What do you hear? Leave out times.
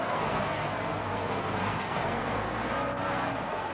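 Road-construction machine's diesel engine running steadily.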